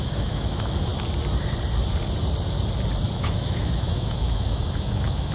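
Steady outdoor chorus of insects, a continuous high shrill without pauses, over a low rumble.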